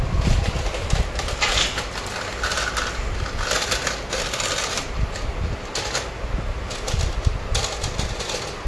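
Plastic LEGO train's wheels clattering and clicking over studded LEGO plates and floorboards as it is pulled along by a thread, in irregular rattling bursts, with a sharp knock just after the start.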